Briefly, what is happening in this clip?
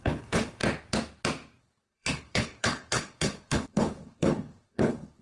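A hammer tapping a thin dovetailed wooden strip down into its slot on top of a glued-up wooden vise block.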